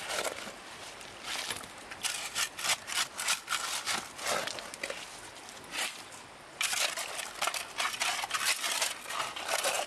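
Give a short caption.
Irregular bursts of crackling, rustling handling noise.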